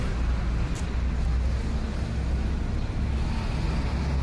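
Steady low rumble with an even hiss over it: outdoor background noise.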